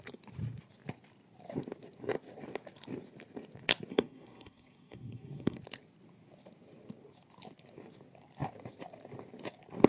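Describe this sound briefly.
Biting into and chewing a dry, grey chunk of clay: repeated sharp crunches and crackles between quieter chewing.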